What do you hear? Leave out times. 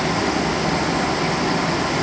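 Boeing 777 cabin noise while taxiing: a steady rush of air and engine hum heard from inside the cabin.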